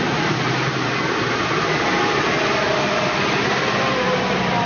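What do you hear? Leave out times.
A procession of large modern farm tractors driving past, their diesel engines running steadily.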